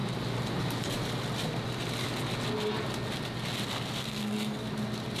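Thin plastic gloves and plastic bags crinkling and rustling as they are handled, in many short crackles over a steady background hiss.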